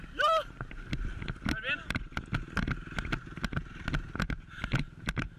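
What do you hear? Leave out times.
A dirt bike engine revs up sharply, and a run of hard knocks and clatter follows.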